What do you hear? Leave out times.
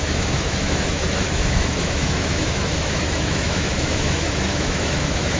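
Steady even hiss with a low, unsteady rumble underneath, typical of wind on a phone's microphone outdoors. No distinct events.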